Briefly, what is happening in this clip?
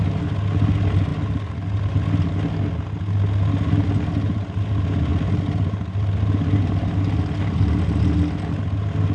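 Sewing machine running at a steady speed, stitching free-motion embroidery as the hooped fabric is moved under the needle.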